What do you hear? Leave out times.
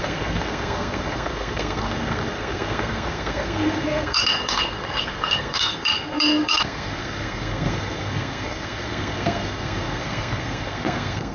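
Utensil sounds from a wok on the stove over a steady low hum.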